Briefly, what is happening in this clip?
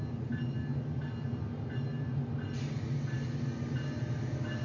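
NJ Transit ALP-46A electric locomotive and its bilevel coaches rolling past at close range.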